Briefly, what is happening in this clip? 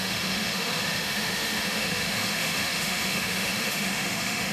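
CNC router spindle running steadily as its small bit carves into a wooden board: a steady whine, with the noise of the bit cutting the wood.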